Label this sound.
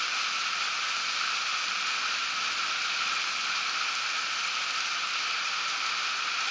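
rain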